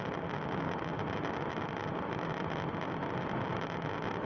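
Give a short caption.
Steady, loud in-flight cabin noise inside a KC-135 Stratotanker's boom operator's station: the jet engines' drone and the airflow rushing past the fuselage, with a faint low hum.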